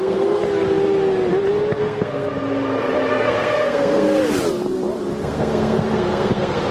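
Racing motorcycles running hard, several engines heard at once, their pitch stepping up and down through gear changes. Two bikes pass close about four and a half seconds in, their engine note dropping as they go by.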